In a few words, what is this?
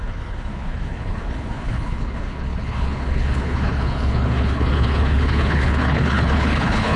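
truck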